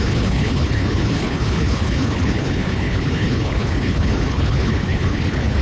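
Wind buffeting the microphone: an uneven low rumble over a steady rushing hiss.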